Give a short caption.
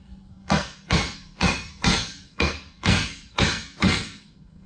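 Hammer blows on the bearing caps of a new front-driveshaft U-joint, driving the caps down so the locking clips can be fitted.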